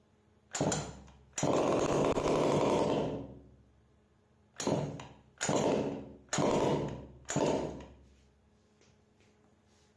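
The recoil pull-starter of a 49cc two-stroke mini dirt bike engine is yanked about six times, each pull a short whirring rasp. The second and loudest lasts about two seconds and fades out. The engine does not keep running after the last pull.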